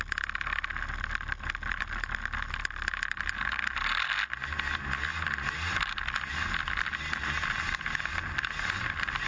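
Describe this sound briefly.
Snowmobile engine running and pulling through powder snow, heard close up from a camera on the hood, its low end rising and falling with the throttle. A steady rattle of unknown cause runs over it.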